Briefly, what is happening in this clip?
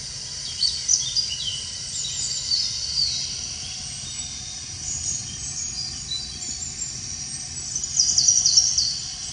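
Many small birds chirping, with quick high chirps coming in flurries over a steady low background noise.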